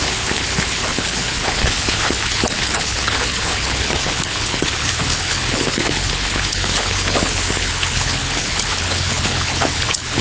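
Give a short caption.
Steady rain falling into puddles on wet ground: an even hiss scattered with many separate drop ticks.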